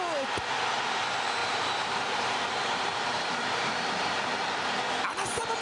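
Football stadium crowd cheering in a steady roar just after a goal, with a long drawn-out shout starting near the end.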